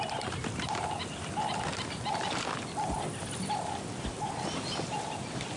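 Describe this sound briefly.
Wild ambience.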